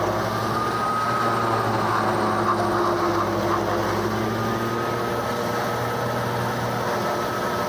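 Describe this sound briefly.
Fiat 640 tractor's diesel engine running under load, driving a PTO forage chopper that is cutting green fodder stalks and blowing the chop out of its spout. The pitch dips and recovers a couple of times as the engine pulls down under the load of stalks being fed in.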